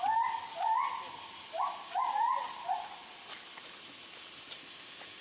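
A bird gives a quick series of about seven short calls in the first three seconds, over a steady high insect drone.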